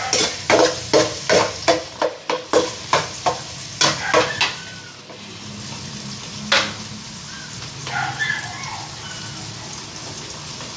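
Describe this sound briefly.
Chopped onion and garlic sizzling in hot oil in an aluminium pot, with a steady hiss throughout.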